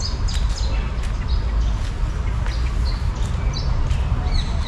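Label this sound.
bird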